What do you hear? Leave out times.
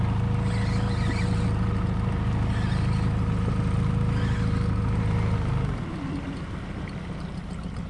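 Boat outboard motor running steadily under way.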